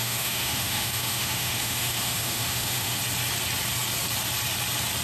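Bacon strips sizzling in a screaming-hot cast iron skillet, a steady hiss with a couple of small pops, over a low steady hum. The pan is hot enough to be smoking.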